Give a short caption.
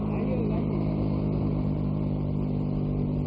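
A steady engine drone that holds one pitch, with no rise or fall.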